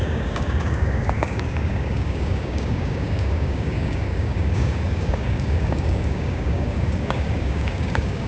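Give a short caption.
Steady low rumble of wind buffeting the microphone over city traffic noise, with a few faint clicks.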